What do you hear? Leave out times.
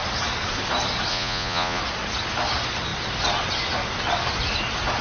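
Knife and cleaver working through a large fish on a wooden chopping block.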